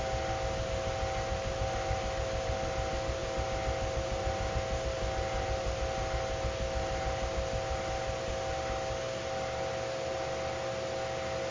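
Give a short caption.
Carbon-steel (White #1) yanagiba blade stroked back and forth on a wet Japanese waterstone.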